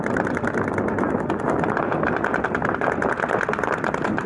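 Paintball markers firing rapidly, many sharp shots a second from several players at once, the firing growing denser about halfway through.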